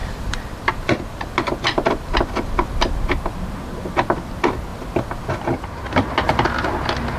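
Irregular clicks and scrapes of a screwdriver turning crosshead screws out of a Land Rover Discovery 2's plastic door trim panel.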